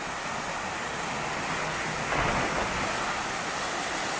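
A monsoon-swollen hillside waterfall pouring hard: a dense, steady rush of falling water that grows louder a little over two seconds in.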